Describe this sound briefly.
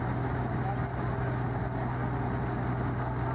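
John Deere 330 combine harvester running steadily while cutting oats: a constant engine hum with the clatter of the reel and threshing works under load.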